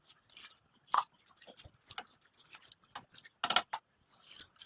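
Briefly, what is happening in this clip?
A metal fork scraping and clicking against a metal pan as a masala is stirred, with stretches of frying sizzle.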